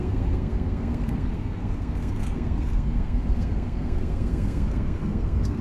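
Steady low rumble of background noise, traffic-like, with a few faint sharp clicks scattered through it.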